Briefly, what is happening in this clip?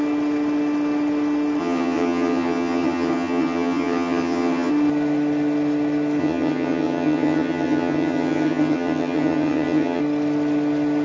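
Thread rolling machine running with a steady electric hum made of several held tones over a light hiss, as its grooved dies roll a thread onto a steel bar under coolant.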